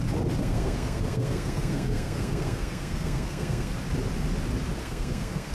Tangara, Rio Acima, Brazil - Rain and thunder during the night, in Brazil
During a summer night in the countryside of Brazil, in the state of Minas Gerais... somme light rain and big thunders.
Recorded by an ORTF setup Schoeps CCM4x2
On a Sound Devices 633
Recorded on 24th of December of 2018
GPS: -20,11125573432824 / -43,7287439666502
Sound Ref: BR-181224T01
Rio Acima - MG, Brazil, 24 December 2018